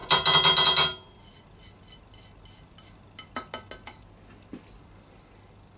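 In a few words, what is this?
drill press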